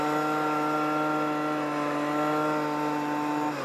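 A 2007 Ryobi handheld gas leaf blower's two-stroke engine is held at full throttle, running at a steady high pitch. Near the end the throttle is let off and the revs drop. It is running well on its new fuel lines, with old fuel still being cleared through the carburetor.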